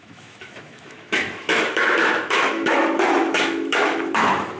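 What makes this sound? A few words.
knocking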